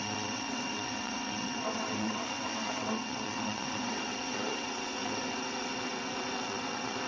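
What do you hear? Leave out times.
A vacuum cleaner running steadily, its motor whine holding one pitch.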